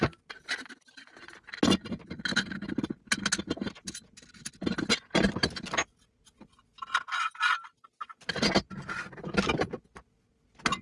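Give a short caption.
Loose steel bolts, washers and nuts clinking and jangling while steel TV-mount brackets and tubes knock against a wooden workbench during hand assembly, with some crinkling of the plastic hardware bag.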